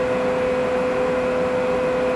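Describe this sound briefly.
DC servo motor on a CNC-converted knee mill's Z axis running at a slow jog, driving the quill down through its belt: a steady hum with one clear tone.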